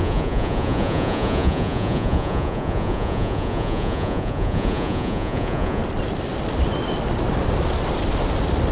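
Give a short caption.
Wind rushing over a helmet-mounted camera's microphone, mixed with skis running on groomed snow during a downhill run.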